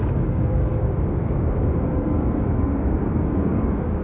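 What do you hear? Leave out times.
Departing jet airliner's engines running, a steady rushing drone with a faint steady whine.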